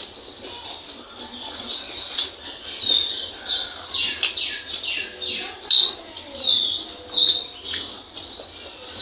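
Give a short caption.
Small birds chirping over and over in short falling chirps, mixed with the mouth clicks and smacks of someone chewing a handful of rice.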